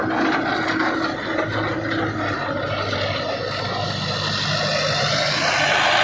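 Mahindra Novo 605 4×4 tractor's diesel engine running steadily as it works through paddy stubble, growing louder near the end as it comes close.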